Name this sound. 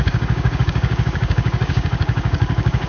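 vehicle engine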